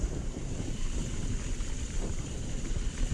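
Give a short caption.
Wind noise on the microphone and the rumble and rattle of a 27.5-inch full-suspension mountain bike's tyres and frame over a dirt downhill trail at speed.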